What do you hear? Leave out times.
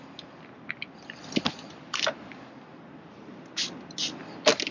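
An angler handling feeder fishing tackle: a string of short clicks, knocks and rustles, uneven.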